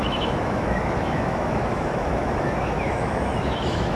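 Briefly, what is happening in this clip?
Dawn lakeside ambience: a steady rushing background noise with small birds chirping now and then.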